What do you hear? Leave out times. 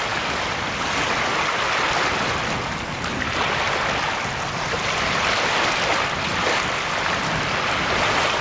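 Small wind-driven waves lapping and washing around the microphone just above the water surface, a steady rushing wash of water mixed with wind.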